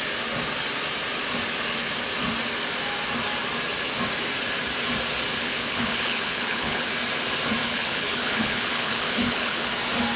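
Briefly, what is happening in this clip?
Steam hissing from the BR Standard Class 4 4-6-0 steam locomotive 75069 as it approaches, growing steadily louder.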